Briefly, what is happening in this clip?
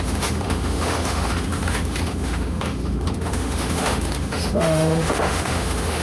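Plastic treat bags and snack wrappers crinkling and rustling as they are handled and sorted, over a steady low hum.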